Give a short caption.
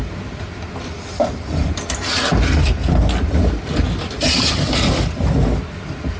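Wooden parts of a toy bulldozer model clicking and knocking as it is handled.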